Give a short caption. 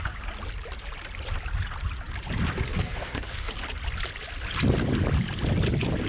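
Water rushing and splashing along the hull of a small wooden sailing kayak moving under sail in a light breeze, with wind rumbling on the microphone.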